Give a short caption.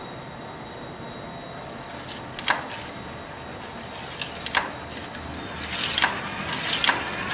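A drill slowly turning a homemade plywood coil-winding jig with a low steady hum while wire is wound onto the coil.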